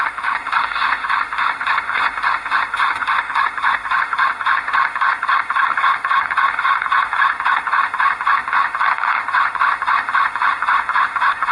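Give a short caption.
Homemade 12-volt solenoid engine starting up and running.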